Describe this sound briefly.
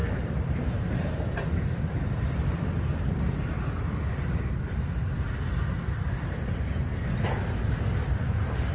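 Double-stack intermodal train rolling past, its well cars rumbling steadily over the rails.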